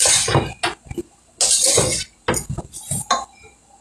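A black slotted plastic spoon stirring spinach and tomatoes in a metal stockpot, with irregular scrapes and clinks against the pot. The stirring stops near the end with a few light taps as the spoon is left in the pot.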